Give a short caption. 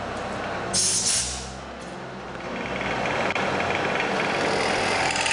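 Wood lathe running while a hand-held turning tool cuts into the inside of a spinning wooden block, hollowing out a wooden glass-blowing mould. The scraping cut swells and fades several times as the tool is pushed in and drawn back, over the steady hum of the lathe.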